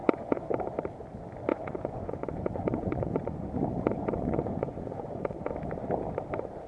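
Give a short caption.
Seawater lapping and slapping against the side of a small boat, with many irregular small splashes and wind on the microphone.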